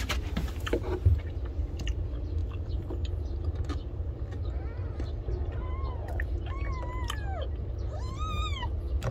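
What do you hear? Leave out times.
A cat licking at a squeeze tube of Churu, with scattered faint wet clicks.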